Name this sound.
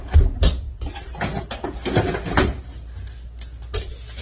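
food preparation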